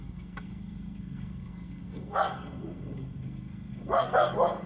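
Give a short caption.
A dog barking in short bursts.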